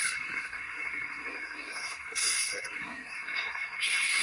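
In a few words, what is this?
buzzer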